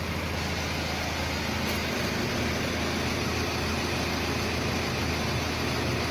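Steady, even low mechanical hum with a faint drone of a few held tones, like a motor or engine running at idle.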